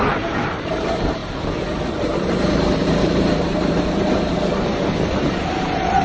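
Go-kart engine running under throttle, heard from on board under a steady rush of wind and wet-track noise. The engine note strengthens about two and a half seconds in and climbs in pitch near the end.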